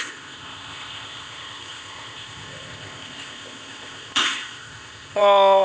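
A partly filled plastic bottle flipped onto a ceramic tile floor: a sharp hit as it lands at the start, a small bounce about half a second later, and another landing hit about three-quarters of the way in. Near the end, a loud long tone starts and slides slowly down in pitch.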